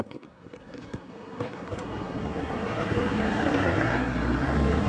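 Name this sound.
engine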